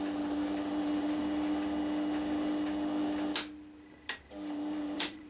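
GMD 400 mini metal lathe running with a steady motor hum while its carriage travels along the leadscrew. A little over halfway through it stops with a sharp click, gives another click, runs again briefly and stops with a further click.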